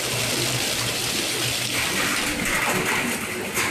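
Water rushing steadily over a low machine hum in a tofu workshop. From about two and a half seconds in, metal scoops clink and scrape through a tub of wet tofu curds.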